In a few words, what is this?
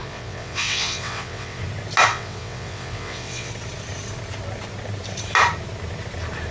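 shock absorber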